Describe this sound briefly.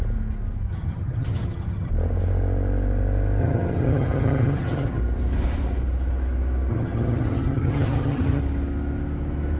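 Alexander Dennis Enviro200 bus engine pulling under load as heard inside the bus, its pitch climbing steadily.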